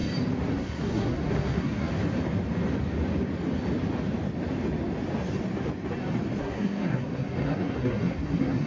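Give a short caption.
Freight cars of a mixed train (covered hoppers, flatcars and tank cars) rolling past close by.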